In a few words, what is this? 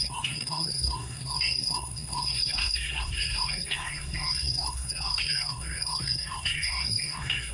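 insects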